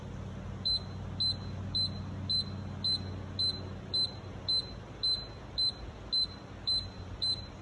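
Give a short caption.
Automatic chicken coop door's warning alarm beeping before the door closes at sunset.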